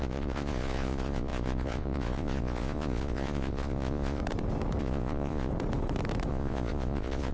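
KTM RC 390's single-cylinder engine running steadily under way, nearly buried under loud wind rush and buffeting on the helmet-mounted microphone at riding speed.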